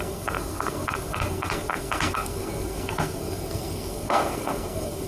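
Light plastic clicks and taps as a mini hair crimper is clamped and released on a lock of hair, coming in a quick cluster, then one louder knock about four seconds in.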